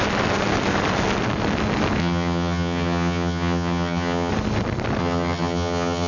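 DJI Phantom quadcopter's rotors humming steadily, a droning tone under a hiss of air on the microphone.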